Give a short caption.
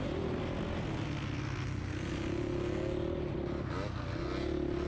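Onboard engine of a three-wheeled ATC racing on a dirt motocross track, its pitch rising and falling again and again as the throttle is opened and closed and it shifts gear, with wind rushing over the microphone.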